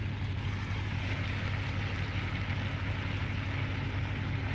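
Meat sizzling in hot oil in a kazan: a steady frying hiss over a steady low hum.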